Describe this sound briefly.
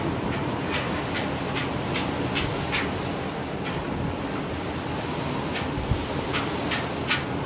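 Steady roar of storm wind and heavy sea heard aboard a ship at sea.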